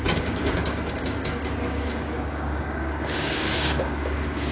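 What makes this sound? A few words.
microwave oven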